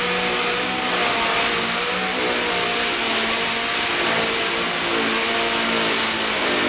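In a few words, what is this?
air sander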